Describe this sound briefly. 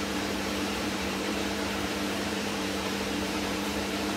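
Hoover H Wash 300 Plus front-loading washing machine turning its drum at tumble speed, the wet load sloshing in water over a steady motor hum made of several even tones.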